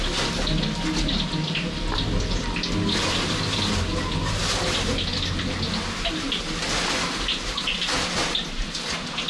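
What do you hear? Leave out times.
Pisang goroho bananas frying in hot cooking oil: a steady sizzling hiss full of small crackles and pops.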